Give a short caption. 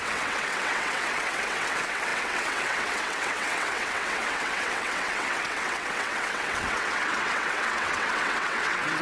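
A large audience applauding, a steady unbroken clapping that holds at one level for the whole time.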